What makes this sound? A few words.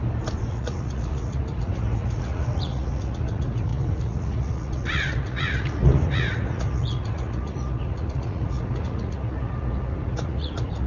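squirrel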